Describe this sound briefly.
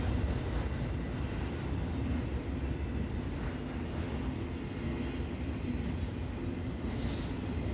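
Freight train of autorack cars rolling steadily past: a continuous rumble of steel wheels on rail.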